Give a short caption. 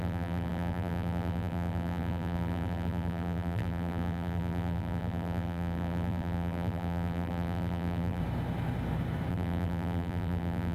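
Detroit Diesel 6V92TA two-stroke V6 diesel of a 1995 Nova Bus Classic idling steadily, heard from inside the bus as it stands at a stop.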